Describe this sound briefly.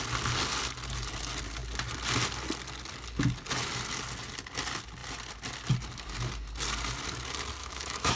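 Clear plastic packaging bags crinkling and rustling as hands unwrap lamp parts.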